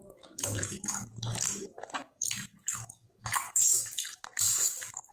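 Close-up eating sounds of soupy masala Maggi noodles: wet slurping of noodle strands and chewing in short, irregular bursts, the loudest slurp about three and a half seconds in.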